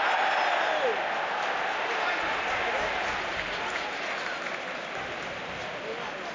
Football-match Crowd Cheer Ambience .stereo
Starts and builds with a cheer that is rather distant.
Recording of the football game at Wimbledon Stadium, sitting in the upper stands so the main body of the cheering crowd is rather distant leading to some losses in the high frequency bands.
Recorded in stereo with spaced A/B Omni
soccer, cheers, fans, shouting